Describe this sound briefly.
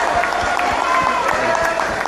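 Applause from the audience and people on stage: many scattered hand claps over the murmur of crowd voices.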